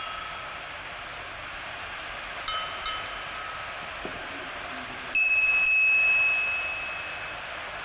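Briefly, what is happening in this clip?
A row of small hanging bells rung one after another, each giving a clear tone that rings on and fades.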